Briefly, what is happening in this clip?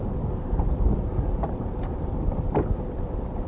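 Wind buffeting the microphone on an open boat deck, a steady low rumble.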